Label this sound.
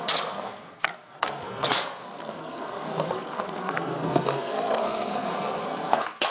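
skateboard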